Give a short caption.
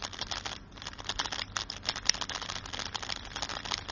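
Valk 3 speedcube being turned rapidly, its layers clicking in fast runs, in three takes with short breaks between.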